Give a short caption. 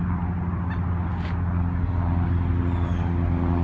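A steady low motor-like hum throughout.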